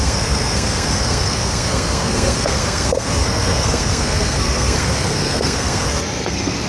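Steady rushing of flowing river water. A few short pitched sounds rise above it, the loudest about three seconds in.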